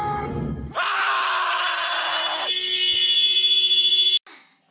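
A loud, harsh, distorted scream-like blast, about three and a half seconds long, that starts suddenly and cuts off abruptly, the shock sound of a jump-scare clip. After it, only faint room sound with a few soft knocks.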